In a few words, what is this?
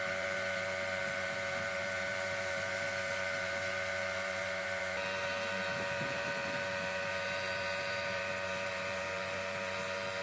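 spray gun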